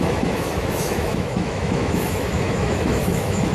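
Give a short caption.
WDP4D diesel locomotive passing at speed, its engine whine falling in pitch as it goes by.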